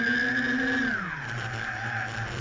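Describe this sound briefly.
The quadcopter's four Turnigy Aerodrive SK3 2826-1130kv brushless outrunner motors and propellers whining, heard from a camera on board.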